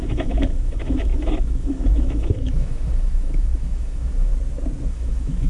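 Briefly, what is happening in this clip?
Scuba diver breathing through a regulator, heard underwater.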